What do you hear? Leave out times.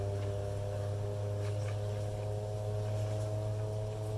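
Honey bees buzzing around the hive entrance: a steady drone of several overlapping pitches, over a low steady hum.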